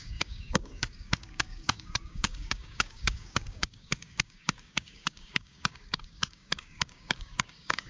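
Roti dough slapped back and forth between bare palms to flatten it by hand into a tandoori flatbread, an even run of sharp slaps at about four a second. The slapping stops shortly before the end.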